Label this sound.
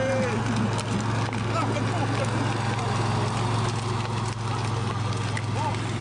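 lawn mower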